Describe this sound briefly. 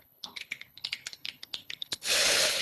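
Tempering seeds spluttering in hot coconut oil in a small tadka pan.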